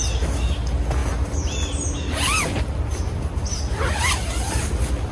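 A backpack and other camping gear being handled at a tent doorway, with two short zipper-like sweeps about two and a half and four and a half seconds in, over a steady low rumble.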